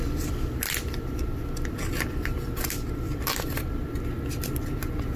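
Trading card and clear plastic sleeve being handled: a few soft, scattered clicks and rustles.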